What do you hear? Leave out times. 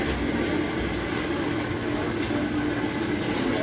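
A steady low rumble, with a few light clicks and splashes as raw wontons are dropped by hand into a pot of water heating on the stove.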